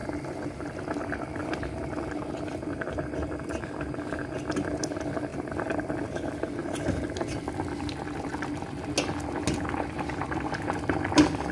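Liquid bubbling at a steady simmer in a pot under a pressure-cooker steamer basket full of bread, with many small pops. A few sharp clicks come near the end, the loudest about eleven seconds in, as the metal basket is moved.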